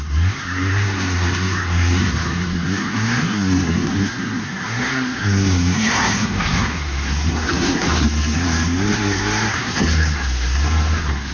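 Suzuki Vitara 4x4 engine running under load while crawling over rocks, its revs rising and falling again and again as the throttle is worked.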